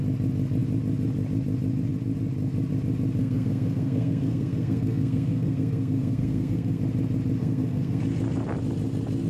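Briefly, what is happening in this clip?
Benelli TNT three-cylinder engine revved on its stock exhaust, the revs rising and falling.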